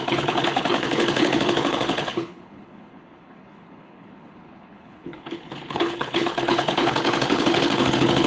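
Black domestic sewing machine stitching in two quick runs. The first run stops about two and a half seconds in. The second starts about five seconds in, speeds up, and runs for about three and a half seconds before stopping.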